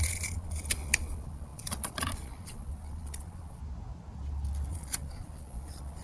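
Scissors snipping through a strip of Velcro: faint, scattered snips and clicks, over a steady low rumble.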